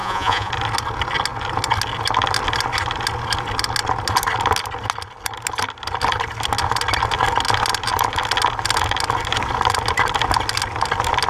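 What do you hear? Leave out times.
Mountain bike rolling fast over a rough dirt and gravel trail: continuous tyre crunch with the bike and camera rattling over the bumps, and steady wind rumble on the microphone.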